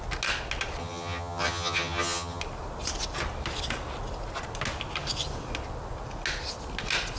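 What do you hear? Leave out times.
Wooden popsicle stick scraping and tapping against a hot metal standoff on a soldering iron tip, a string of short irregular scratches and clicks, as melted plastic is cleaned off the standoff.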